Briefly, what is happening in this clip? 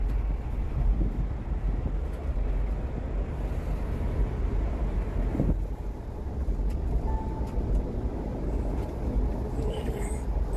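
Cabin noise of a Mahindra Thar diesel on the move: a steady deep rumble of the diesel engine and road noise.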